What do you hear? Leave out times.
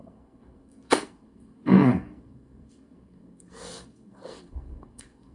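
A person eating pork leg in gravy and buckwheat dhindo with the hands, close to the microphone: scattered wet smacks and clicks of chewing and lips.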